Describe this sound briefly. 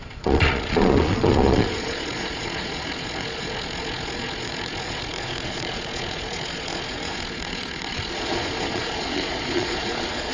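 Formula DC-52 rear bicycle hub freewheeling.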